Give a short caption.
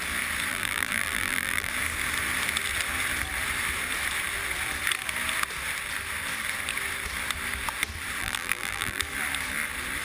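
Dirt bike engine running hard over rough trail, its pitch rising and falling with the throttle, heard through a helmet-mounted camera with wind rushing over the microphone.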